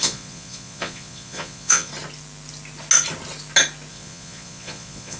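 Metal spoon stirring sour cherries with cinnamon in a white ceramic bowl, clinking against the bowl about half a dozen times at irregular intervals. The sharpest clinks come about two and three seconds in.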